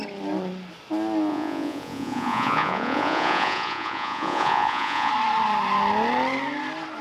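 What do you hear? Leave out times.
A car doing donuts.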